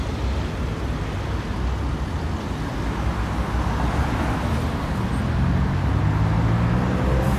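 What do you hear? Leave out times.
Road traffic on a busy multi-lane city street: cars, vans and buses passing with steady engine and tyre noise.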